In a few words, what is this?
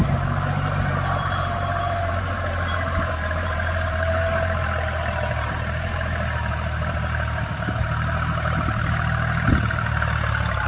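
tractor engine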